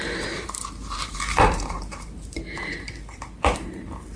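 Plastic packaging being cut open with a craft knife and torn, crinkling, with a few sharp clicks.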